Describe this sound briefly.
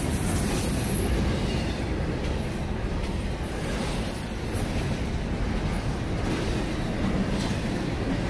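Double-stack intermodal well cars rolling past close by.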